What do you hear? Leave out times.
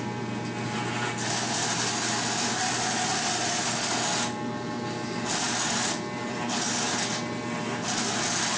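Corded electric hair clippers buzzing steadily as they shave a head. The high hiss drops away briefly several times.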